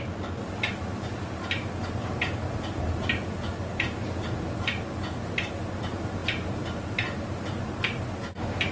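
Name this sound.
ticking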